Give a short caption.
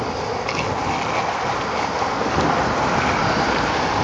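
Longboard wheels rolling on an asphalt path: a steady rumble that grows gradually louder as the board gathers speed.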